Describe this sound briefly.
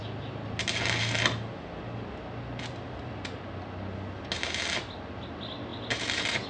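Stick (arc) welder tack-welding a broken steel chair frame: a quick run of sharp metallic clicks as the electrode is tapped on the joint to strike the arc.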